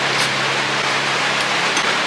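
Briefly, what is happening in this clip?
Steady rain on the roof.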